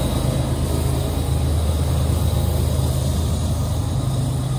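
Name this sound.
diesel locomotive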